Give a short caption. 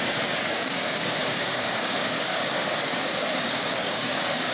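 Waterfall: water pouring over a rock ledge and splashing down, a steady loud rush.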